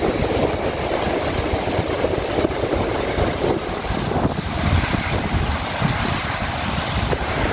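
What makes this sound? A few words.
wind and waves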